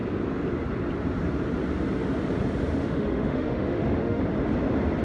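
Korail Seoul Subway Line 1 electric train pulling out of the station behind closed platform screen doors: a steady rumble of wheels and traction motors that grows slightly louder as it gathers speed.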